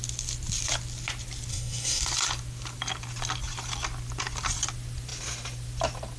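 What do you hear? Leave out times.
A plastic blister pack on a cardboard backing being opened by hand: rustling and scattered clicks.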